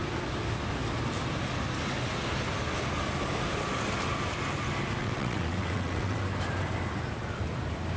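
Steady street traffic noise: a continuous low engine rumble from motor vehicles on the road.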